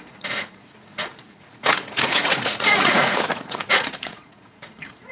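Foil bag of Doritos crinkling in a dense run of crackles lasting about two and a half seconds, with a few short rustles before and after.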